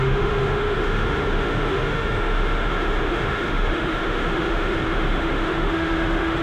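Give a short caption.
Kid kart engine running loud and close to the microphone.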